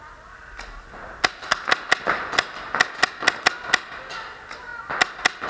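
Paintball marker firing in quick semi-automatic strings. About one and a half seconds in comes a run of about eleven sharp shots at roughly four a second, and near the end a faster burst of four.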